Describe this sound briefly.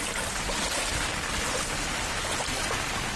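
Rain falling on standing floodwater.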